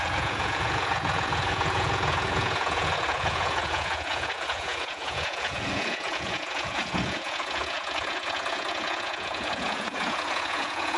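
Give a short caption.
Sonalika DI-50 RX tractor's diesel engine running steadily while the tractor works through a flooded, muddy paddy field, with its tyres churning water and mud.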